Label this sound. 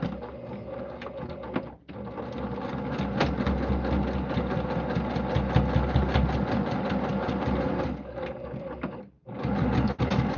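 sewing machine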